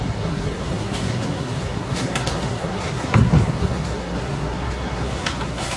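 Things being moved about on a kitchen cupboard shelf: a few light clicks and taps, with one louder knock about three seconds in, over a steady low hum.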